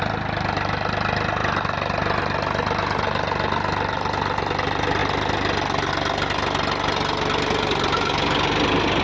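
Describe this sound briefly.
Powertrac Euro 50 diesel tractor engine running steadily under load while pulling a disc harrow through the soil.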